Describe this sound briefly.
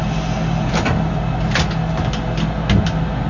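Hitachi top-loading washing machine running with a steady low motor hum, with a few sharp knocks as its lids are shut.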